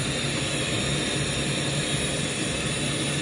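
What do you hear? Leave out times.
Gas burner flame hissing steadily under a wok of heating cooking oil, with a faint low hum underneath.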